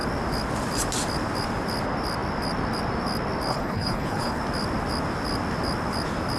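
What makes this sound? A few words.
cricket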